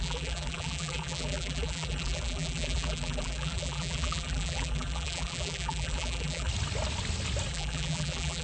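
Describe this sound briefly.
Shallow stream babbling steadily as it runs and spills over a stony bed in a narrow stone-walled channel.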